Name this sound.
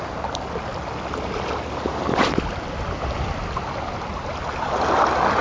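sea waves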